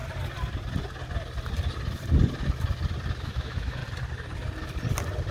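Low, uneven rumble of vehicle engines, with crowd voices faintly behind it. There is a brief louder low thump about two seconds in and a sharp click near the end.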